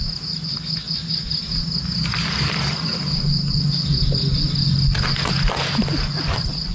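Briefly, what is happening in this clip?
Crickets chirring in a steady, high, pulsing chorus.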